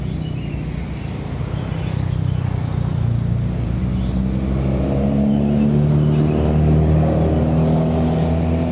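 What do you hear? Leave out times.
A low engine drone with several steady pitch lines that drift slowly.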